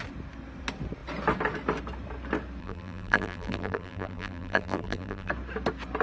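Tree stump's wood creaking and cracking in many sharp, irregular snaps as a heavy steel splitting wedge on a hydraulic machine is forced down into it, over the steady low hum of the machine's engine.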